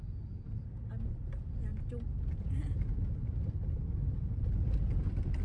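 Car tyre and road rumble heard inside the cabin, a low rumble growing louder, as the car drives over an uneven, ice-covered road surface that makes it shake.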